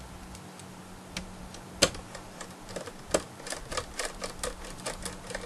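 Screwdriver driving a screw into a desktop PC's metal chassis: a few scattered sharp clicks, then from about the middle a quick run of clicks at about four a second.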